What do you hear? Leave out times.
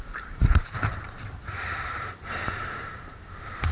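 Waterproof roll-top dry bag being handled and opened: its stiff fabric rustling and crinkling, with sharp clicks and knocks.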